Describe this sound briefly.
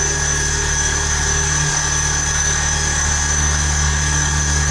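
Align T-Rex 600 radio-controlled helicopter in flight, heard from a camera mounted on board: a steady high whine from the drive over the low beat of the rotor, the pitch dipping briefly a few times as it manoeuvres.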